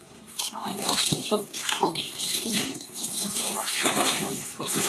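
Kitchen tap running into a stainless steel sink as a plate is washed under the stream, with water splashing off the dish. The water gets louder about a second in.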